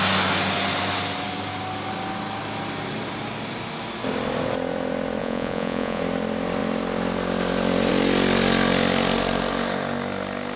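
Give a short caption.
Sport motorcycles passing one after another through a tight corner, each engine's exhaust note rising and falling in pitch as the throttle is rolled off and opened again.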